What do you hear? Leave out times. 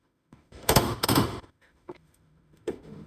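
Bursts of rapid, sharp metallic clicks and knocks from hand tools working on the rear upper ball joint of a Lotus Elise S1, several short runs separated by abrupt silences.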